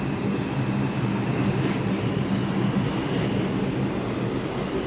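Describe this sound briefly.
Bombardier R142 subway train pulling out of the station and gathering speed.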